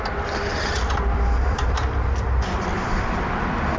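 Rusty ATV exhaust pipe and muffler being handled on a workbench: light scraping and a few sharp knocks of metal parts.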